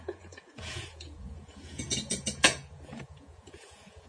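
A metal fork clinking against dishware several times, the loudest clink near two and a half seconds in, while someone eats and chews a boiled egg.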